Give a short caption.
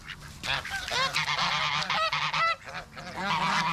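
A flock of domestic geese and ducks calling.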